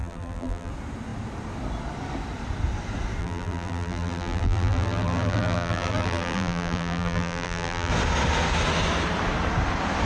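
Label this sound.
wind noise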